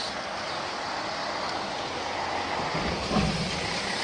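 Coach bus driving slowly past at close range, its engine rumble over steady traffic noise swelling about three seconds in as it comes alongside.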